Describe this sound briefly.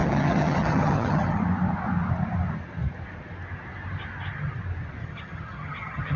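Two road vehicles passing close by one after another.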